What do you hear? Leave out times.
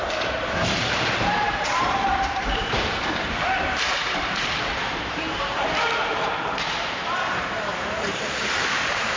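Ice hockey play in a rink: repeated sharp knocks and slams of sticks, puck and boards, with indistinct shouts and calls from players and onlookers throughout.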